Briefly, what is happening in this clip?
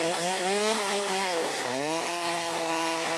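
Light handling noises of plastic tubing and fittings.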